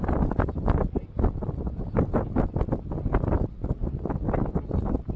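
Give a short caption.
Strong wind buffeting the microphone in irregular gusts, with the rustle of a sail's cloth being handled.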